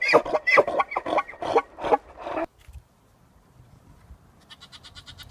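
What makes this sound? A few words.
animals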